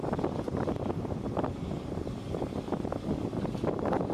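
Steady noise on the working deck of a longline fishing vessel: the ship's engine and machinery running, with wind buffeting the microphone.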